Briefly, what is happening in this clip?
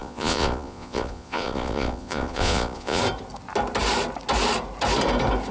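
Grill brush scrubbing wire mesh grill grates over an open fire.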